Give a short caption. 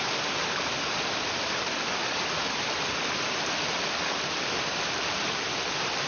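Mountain stream rushing steadily over rocks in small cascades.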